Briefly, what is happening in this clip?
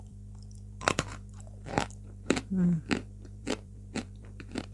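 A lump of Znamensky chalk being bitten and chewed: a long run of dry, sharp crunches, irregular in pace.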